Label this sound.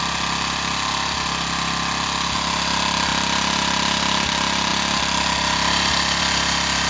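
stationary engine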